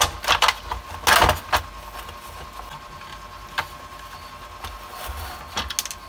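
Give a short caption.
Hand work on the plastic housing of a fluorescent emergency light: a screwdriver undoing screws, and the case being handled and opened, giving scattered clicks, taps and knocks.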